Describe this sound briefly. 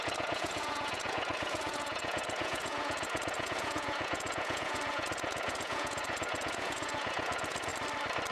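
Buzacott 2 HP single-cylinder stationary engine running steadily at about 450 RPM, a fast even clatter, as it drives an Ajax sludge pump through cast iron gears. Water gushes from the pump outlet.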